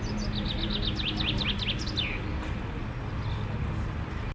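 A small songbird sings a fast trill of short descending notes that ends in a falling flourish, over a steady low outdoor rumble; the sound cuts off suddenly near the end.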